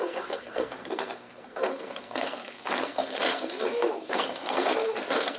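Plastic toys on a Fisher-Price baby jumper's tray rattling and clacking as a baby bats at them and bounces: a quick, irregular run of clicks and jingles.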